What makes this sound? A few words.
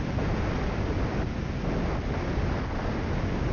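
wind noise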